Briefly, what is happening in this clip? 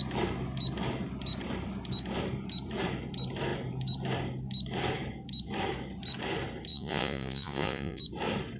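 Autopilot tiller ram's electric motor running, driving the tiller out toward its maximum rudder angle.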